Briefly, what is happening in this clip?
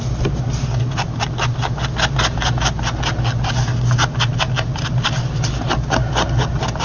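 Foam-pad ink blending tool dabbed and swiped repeatedly along the edges of a cardstock tag, a rapid, irregular run of soft scratchy taps over a low steady hum.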